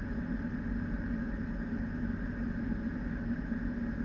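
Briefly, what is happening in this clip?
Steady low drone of a Cessna 208B Caravan's PT6A turboprop engine and propeller, heard inside the cockpit in flight.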